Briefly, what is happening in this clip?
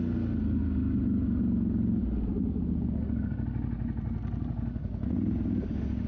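ATV engine running as the quad is ridden, its pitch rising and falling with the throttle.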